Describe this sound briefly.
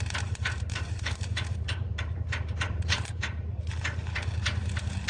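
Overhead stick (electrode) arc welding on a steel hull.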